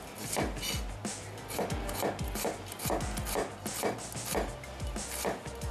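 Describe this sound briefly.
Large kitchen knife slicing red onions on a wooden cutting board.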